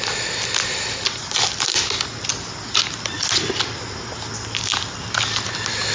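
Heavy-duty tape being wrapped and pressed around a welding helmet's head strap and a plastic car phone mount: scattered crackles and clicks, the loudest a little over one and a half seconds in. A low steady hum runs underneath.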